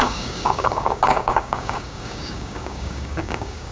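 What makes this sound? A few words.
jar lid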